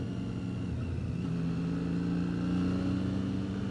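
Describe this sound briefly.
2014 Triumph Street Triple R's 675 cc inline-three engine under way, pulling up through the revs, rolling off and pulling again.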